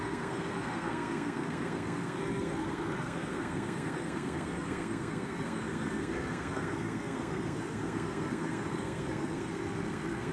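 Robinson R66 turbine helicopter running on the pad: a loud, steady rotor and engine noise with a faint high turbine whine over it.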